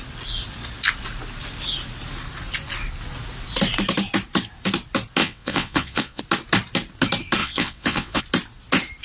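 A person chewing a mouthful of leaf-wrapped miang close to the microphone. From about three and a half seconds in come quick sharp crunching clicks, about four or five a second.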